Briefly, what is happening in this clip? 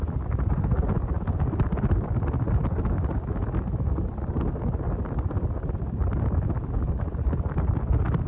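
Casablanca Wailea ceiling fan running on a replacement start/run capacitor, its airflow buffeting the microphone with a steady, loud wind noise.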